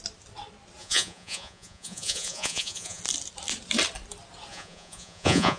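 Protective backing being peeled off an adhesive mounting strip, heard as a few faint, short crackles and tearing sounds. The longest comes about five seconds in.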